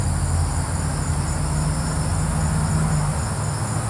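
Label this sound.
crickets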